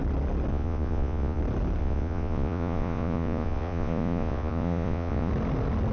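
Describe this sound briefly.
Honda 390 cc single-cylinder four-stroke kart engine running hard.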